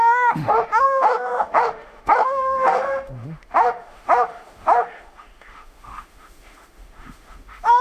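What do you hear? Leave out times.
Hunting hounds baying at a mountain lion they have treed, a steady run of loud pitched bawls and barks, one after another.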